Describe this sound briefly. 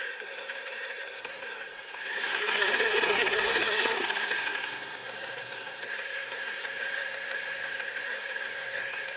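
Singer 99K electric sewing machine running as it stitches through fabric, the motor whirring under the needle mechanism's rapid clatter.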